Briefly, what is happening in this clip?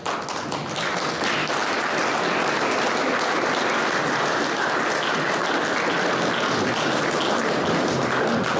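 Audience applauding.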